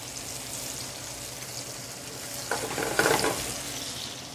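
Applewood smoked bacon and apple chunks sizzling faintly in hot olive oil in a stainless-steel skillet. About two and a half seconds in, tongs stir them, giving a brief louder scrape and sizzle.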